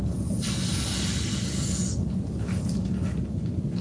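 A person's long breathy exhale, lasting about two seconds, over a steady low hum.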